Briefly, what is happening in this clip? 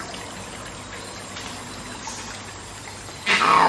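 Monkey screams.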